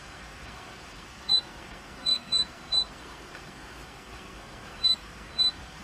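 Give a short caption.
Launch CReader VII+ OBD2 scan tool beeping at each button press as its menu is scrolled: eight short, high, single-pitch beeps at uneven intervals, over a faint steady background hiss.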